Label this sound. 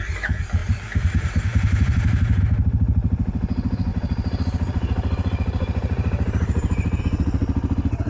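motorcycle engine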